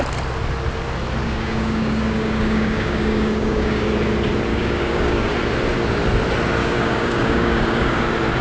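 Steady low mechanical hum, as of a distant engine, with several held tones and a constant deeper rumble underneath.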